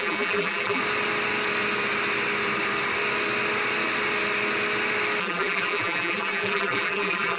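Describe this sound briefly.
Countertop blender running steadily, puréeing peaches with cream cheese and water: an even motor whine over the churning of the liquid.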